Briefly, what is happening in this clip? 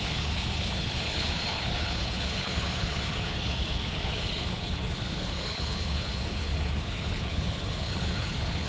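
Belt-driven fixed-pitch micro RC helicopter with a metal rotor head in flight: a steady whine with rotor buzz, the whine's pitch drifting up and down with throttle.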